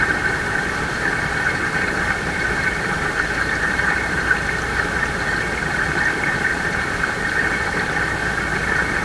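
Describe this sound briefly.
Small waterfall pouring steadily into a koi pond: a constant rush of splashing water that never changes, with a steady low hum underneath.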